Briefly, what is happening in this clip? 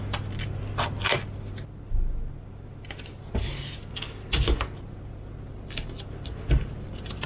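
Scattered clicks, taps and short scrapes of hands handling EPP foam pieces, a hobby knife and a steel ruler on a wooden desk.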